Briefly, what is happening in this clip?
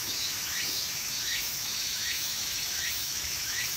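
Cicadas singing in the summer trees, including minmin cicadas and tsukutsukuboshi.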